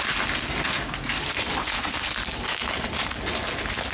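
Small plastic zip bags of diamond painting drills crinkling as they are handled. The rustle is loudest in the first second, with one sharp crackle, then goes on as lighter, intermittent crinkling.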